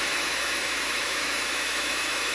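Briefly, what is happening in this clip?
Veggie Bullet electric vegetable slicer's motor running steadily with a high whine as it shreds collard greens pushed down its chute.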